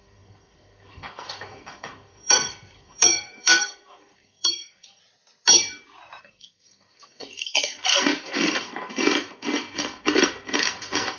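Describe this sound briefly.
A spoon and cutlery clink against a plate and glass bowls as food is served.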